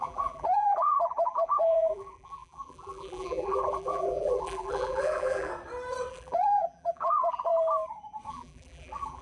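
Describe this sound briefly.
Bangkok perkutut (zebra dove) cooing in repeated phrases, each a quick run of short notes running into longer sliding coos.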